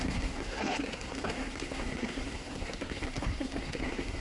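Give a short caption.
Mountain bike descending a rough dirt trail: tyres running over dirt and rock, with frequent rattles and knocks from the bike and wind rumbling on the microphone.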